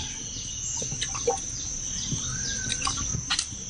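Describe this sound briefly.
A steady, high-pitched insect drone runs throughout, with a few short chirping bird calls over it. Scattered light clicks and knocks come from fishing tackle being handled in the boat.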